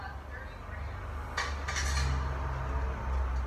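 Audio of a comedy video clip played through a tablet speaker: faint voices, then a sharp clatter about one and a half seconds in, over a steady low hum.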